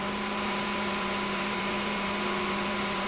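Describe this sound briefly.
Steady hiss with a constant electrical hum made of several fixed tones.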